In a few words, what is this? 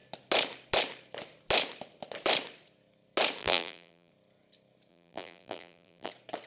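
pistol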